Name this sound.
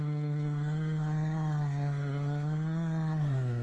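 chainsaw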